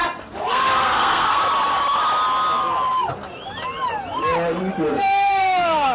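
Concert crowd cheering, with several people whooping and yelling over the noise. One long, high whoop is held for about two seconds near the start.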